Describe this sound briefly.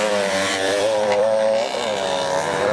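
A pack of vintage motocross motorcycles passing close by on a dirt track, several engines revving up and falling off over one another.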